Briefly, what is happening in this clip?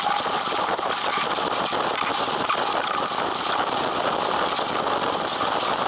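Steady rush of wind buffeting the microphone and water streaming past the hull of an Impala 28 sailing yacht heeled over under sail.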